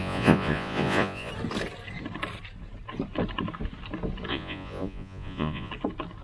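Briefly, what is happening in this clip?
Wooden canoe being walked by hand overland.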